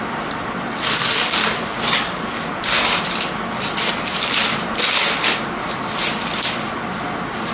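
Paper food packaging being torn and unwrapped by hand, rustling and crinkling in repeated short bursts.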